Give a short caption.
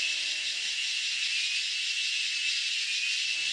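Male cicadas calling from the trees: a loud, steady, high-pitched buzzing drone made by the vibrating tymbal membranes in their abdomens.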